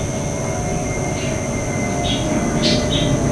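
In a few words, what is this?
songbird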